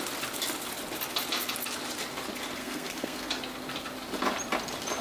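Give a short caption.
Mice scrabbling and rustling through dry straw and paper nesting, with many small crackles and clicks.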